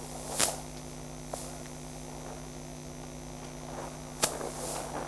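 Steady electrical mains hum over room tone, with a few sharp clicks, the loudest about half a second in and about four and a half seconds in.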